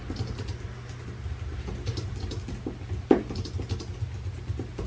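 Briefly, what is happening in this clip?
Typing on a keyboard in short, irregular runs of light clicks.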